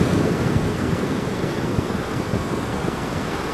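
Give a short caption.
Ocean surf washing onto a beach.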